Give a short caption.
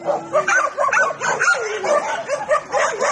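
Dogs barking and yipping rapidly over one another.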